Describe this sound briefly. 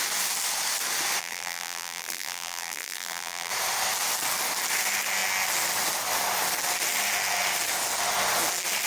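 Cordless EGO Power+ brush cutter's electric motor running at a steady whine while its cutting head sweeps through thick grass.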